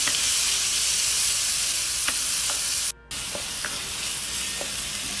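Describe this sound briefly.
Diced pork, vegetables and raw shrimp sizzling steadily in a hot steel wok, with a wooden spatula scraping and stirring now and then.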